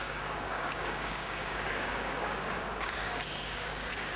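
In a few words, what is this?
ice skates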